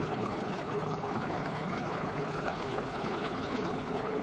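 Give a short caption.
Narrow-gauge train passing: an Alan Keef steam-outline diesel locomotive's engine running and its open coaches rolling by, wheels clattering on the rails.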